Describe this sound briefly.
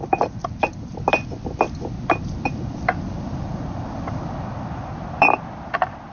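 Kitchen knife chopping garlic cloves on a wooden cutting board.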